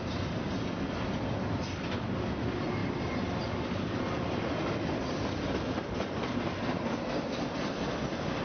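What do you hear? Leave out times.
Double-stack container train's well cars rolling past: a steady rumble of steel wheels on rail with scattered clanks and a few brief high squeaks.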